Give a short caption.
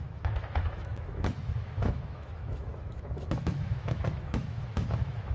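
Aerial fireworks shells bursting in quick, overlapping succession: a continuous low rumble of booms broken by many sharp cracks.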